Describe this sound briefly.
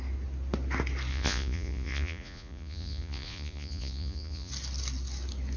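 Footsteps and snapping twigs on the forest floor.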